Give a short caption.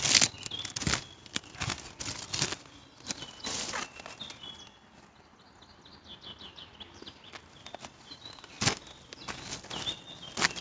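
Footsteps on a dry forest path of dirt, needles and twigs, coming in several bursts of steps, with a few faint bird chirps in the pauses.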